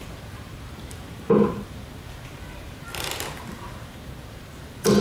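Two steel-tip darts thud into a bristle dartboard, one about a second in and the second about three and a half seconds later. Each is a short, sharp hit.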